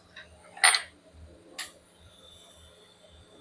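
Two small sharp clicks of hand tools against metal on a phone-repair bench, the louder about a second in and a lighter one about a second later, over a faint steady hum.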